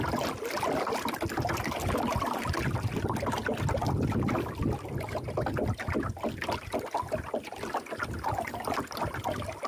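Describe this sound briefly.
Water lapping and slapping irregularly against the hull of a small wooden boat.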